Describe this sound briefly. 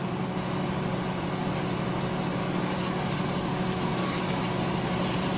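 Sawmill engine running steadily.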